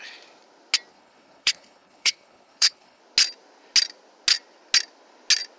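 Steel back of a Corona folding saw struck against a flint rock, flint-and-steel style, to throw sparks onto char cloth. Nine sharp clicking strikes come about every 0.6 s, after a faint scrape.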